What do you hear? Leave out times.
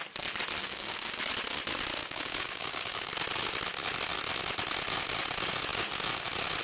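Ground firework fountain spraying sparks with a steady hiss.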